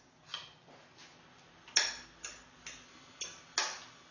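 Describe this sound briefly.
Metal cutlery clinking against a bowl as crepioca batter of egg and tapioca is stirred: sharp, irregular clinks.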